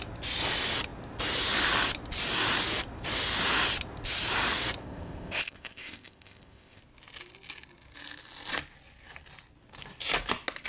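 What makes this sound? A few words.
airbrush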